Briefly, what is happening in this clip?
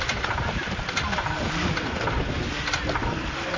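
Dragon boat paddles striking the water in a steady rhythm of synchronized strokes, over water rushing along the hull and wind buffeting the microphone.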